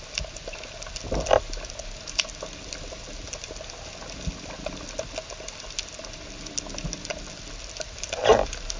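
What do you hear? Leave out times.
Underwater ambience heard through a camera housing: a faint, steady crackling patter of small clicks, with a few louder knocks.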